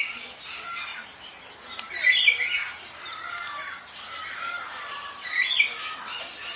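Patagonian conures squawking: three loud calls (just after the start, about two seconds in, and about five and a half seconds in), with fainter, thinner calls in between.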